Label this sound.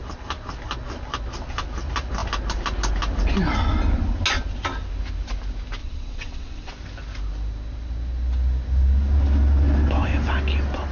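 vacuum pump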